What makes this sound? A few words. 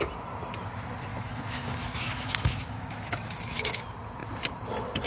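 keys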